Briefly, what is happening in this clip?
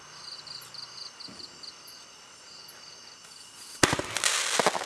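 Cosmic Fireworks 'Fire Devil' fountain mine going off.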